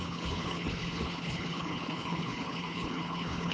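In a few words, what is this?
machine hum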